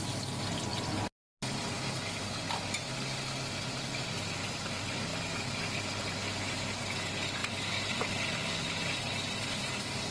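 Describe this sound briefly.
Pork in shrimp-paste sauce simmering in a frying pan: steady bubbling and sizzling as the sauce cooks down and thickens, over a low steady hum.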